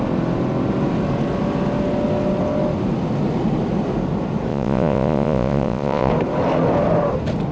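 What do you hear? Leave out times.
Subaru BRZ's flat-four engine, breathing through a catless exhaust and aftermarket header, heard inside the cabin. It pulls hard at high revs.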